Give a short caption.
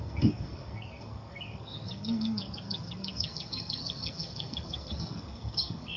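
Wild songbirds calling: a few short chirps.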